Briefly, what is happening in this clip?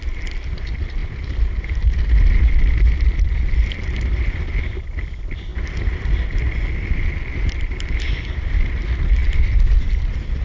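Wind buffeting the microphone in uneven gusts, with a faint steady high hiss underneath.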